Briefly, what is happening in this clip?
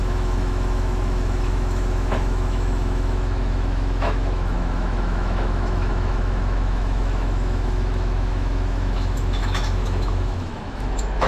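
Truck-mounted loader crane working, its hydraulics and the truck's diesel engine running steadily, with the tone stepping up and down several times as the crane moves.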